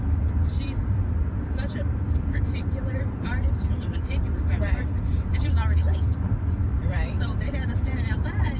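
Steady low rumble of road and engine noise inside a moving car's cabin, with women's voices talking on and off over it.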